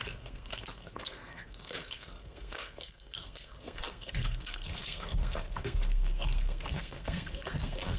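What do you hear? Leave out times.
Close-miked eating of saucy rice by hand.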